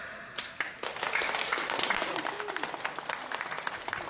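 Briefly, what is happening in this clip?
Audience applause after a stage performance.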